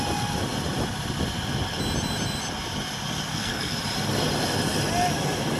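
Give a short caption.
Steady wind rush on the microphone and the hum of tyres on asphalt from a road bike ridden in a group at about 22 mph.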